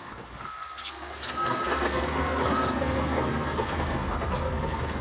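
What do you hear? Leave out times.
Diesel engine of heavy earthmoving machinery running steadily.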